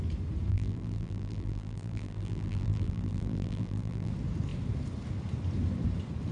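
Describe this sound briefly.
Thunderstorm: thunder rolls with a continuous low rumble over steady rain, and scattered raindrops tick close by.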